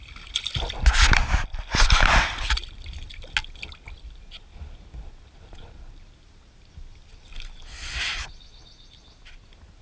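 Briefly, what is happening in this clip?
Shallow lake water sloshing and splashing.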